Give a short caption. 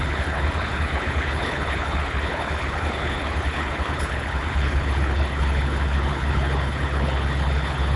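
Cologne Stadtbahn line 18 car heard from inside while running between stops: a steady rumble of wheels on the track and the car body.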